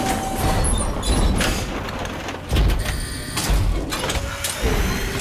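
Sci-fi sliding doors opening one after another, a mechanical whooshing and clanking with several heavy thuds about a second apart.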